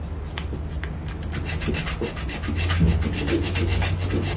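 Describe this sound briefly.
A small wooden model-kit piece being hand-sanded.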